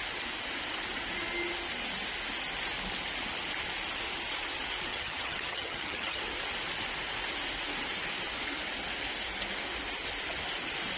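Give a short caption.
Rain falling steadily, an even continuous hiss, with a few louder single ticks of drops now and then.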